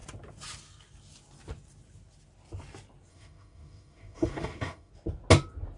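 Handling noise from a plastic model kit and its cardboard box: irregular rustling with a series of light knocks and clicks, the sharpest about five seconds in.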